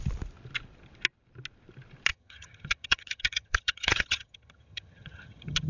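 Ice axe picks striking and biting into frozen snow and ice: a run of sharp, irregular impacts, thickest in the middle. Wind rumbles on the microphone at the start and again near the end.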